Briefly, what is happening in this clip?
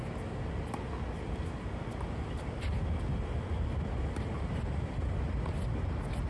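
A tennis rally.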